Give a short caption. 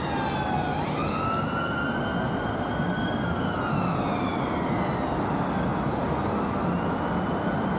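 Emergency ambulance siren on a Fiat Ducato ambulance.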